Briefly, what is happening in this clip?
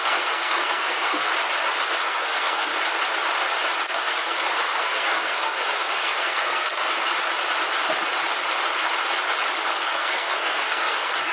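Torque wrench on cylinder head bolts clicking.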